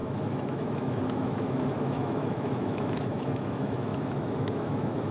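Steady roar of a Bombardier CRJ-900LR's rear-mounted GE CF34 turbofans and airflow, heard inside the passenger cabin during the climb after take-off, with a few faint clicks.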